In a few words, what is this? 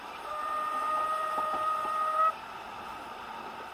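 steam whistle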